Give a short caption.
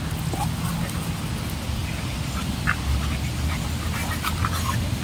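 Dogs playing rough, giving a few short, sharp yips.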